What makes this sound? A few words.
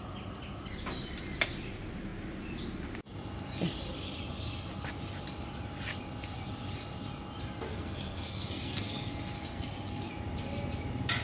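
pruning shears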